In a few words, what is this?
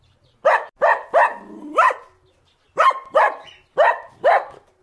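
dog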